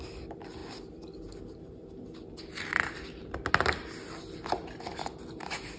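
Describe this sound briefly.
Pages of a picture book being turned by hand.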